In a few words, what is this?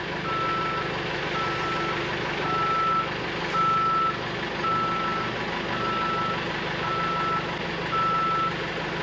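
backup alarm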